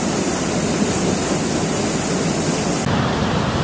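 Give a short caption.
River in flood, swollen and muddy after days of continuous rain, rushing past in a loud, steady roar of water.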